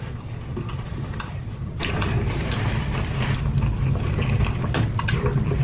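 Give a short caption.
Close-miked eating sounds.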